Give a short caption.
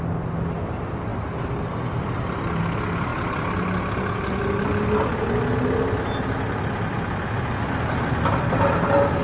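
City street traffic: a continuous rumble of passing vehicles, with the engine hum of heavy vehicles such as trucks or buses rising and falling.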